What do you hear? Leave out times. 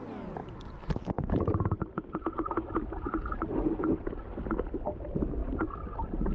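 Water sloshing and gurgling around an action camera dipped underwater, with muffled bubbling, many sharp clicks and a low rumble.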